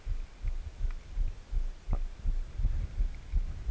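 Irregular low thumps, several a second, of handling or wind buffeting on a wearable camera's microphone while a spinning reel is worked to play a fish.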